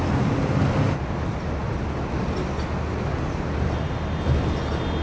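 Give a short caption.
Bus engine running with steady road noise, heard from inside the moving bus in city traffic.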